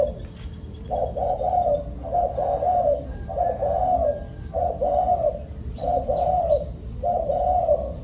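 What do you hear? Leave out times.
Spotted doves cooing.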